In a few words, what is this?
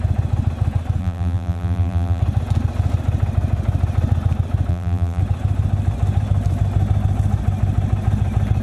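motorcycle engine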